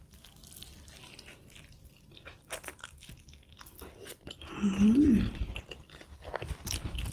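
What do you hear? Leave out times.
Close-miked biting and chewing of a lava cheeseburger, with many small crunches and mouth clicks.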